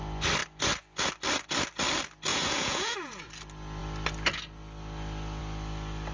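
Air impact wrench hammering on the 22 mm harmonic balancer (crankshaft pulley) bolt in about six short trigger bursts, then a longer run that breaks the bolt loose and ends in a falling whine. A couple of brief bursts follow a little later, over a steady hum.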